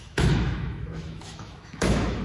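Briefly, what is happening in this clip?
Boxing gloves punching focus mitts.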